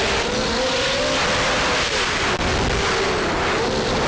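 Loud whine of a ZMR250 quadcopter's brushless motors and propellers, its pitch rising and falling repeatedly with throttle as it manoeuvres, under heavy wind rush on the onboard camera's microphone.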